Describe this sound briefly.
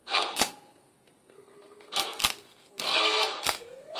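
Harbor Freight 90-amp flux-core wire welder arc.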